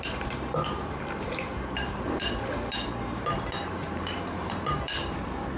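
Soaked dried apricots and their soaking liquid being tipped into a glass blender jug: irregular small clinks and taps on the glass, with soft wet splashes.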